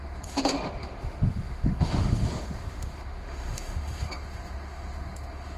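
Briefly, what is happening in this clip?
Valtra 8550 tractor's diesel engine running steadily at a distance, with a faint steady whine, as it powers the loader crane over cut branches.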